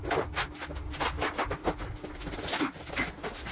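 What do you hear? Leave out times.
Work sounds of a luxury vinyl plank floor being installed by hand: scattered knocks, taps and clicks as planks are handled and fitted together on the floor.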